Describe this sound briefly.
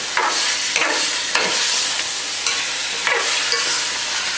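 Chicken masala frying in a metal pot with a steady sizzle.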